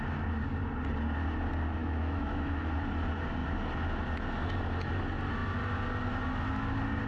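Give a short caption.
Factory Stock dirt-track race car's engine running hard under racing load, heard from inside the cockpit.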